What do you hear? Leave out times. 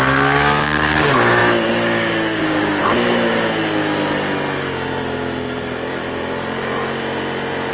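Yamaha MT-07 (FZ-07) 689 cc parallel-twin engine under hard riding. The revs climb and fall over and over, with slow drops as it slows on the engine before picking up again. The pitch cuts down sharply several times as the throttle is shut or a gear is changed.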